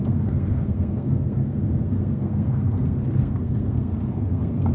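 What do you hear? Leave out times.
Steady low rumble of a car driving on a gravel road, heard from inside the cabin: tyre and road noise over the running engine.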